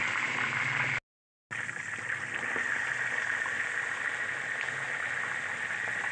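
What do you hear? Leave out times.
Camel shank pieces deep-frying in very hot oil in a wok: a steady, loud sizzle and bubbling with fine crackle.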